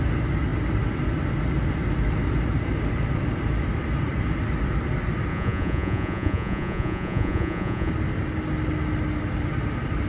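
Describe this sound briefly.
Boeing 757-200 engines at low thrust while the airliner taxis, heard from a window seat inside the cabin over the wing.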